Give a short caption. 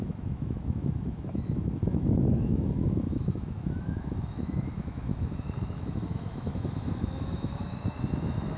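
A 450-size electric RC helicopter's rotor and motor whine, rising and falling in pitch as it flies.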